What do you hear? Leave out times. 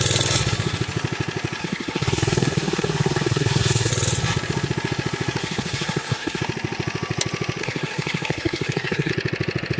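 Mini bike's small engine running under way.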